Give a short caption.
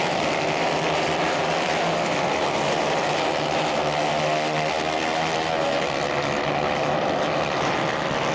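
Several small 150 cc racing kart engines running around a dirt track, a continuous buzzing whose pitches rise and fall as the karts accelerate and lift off for the corners.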